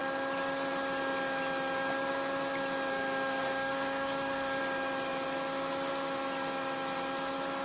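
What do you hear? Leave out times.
Small tabletop egg incubator running: a steady electric hum from its fan motor, several even tones held at a constant pitch.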